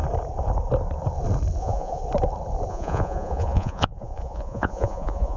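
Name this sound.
water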